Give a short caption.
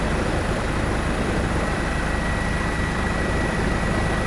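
Helicopter cabin noise recorded on board.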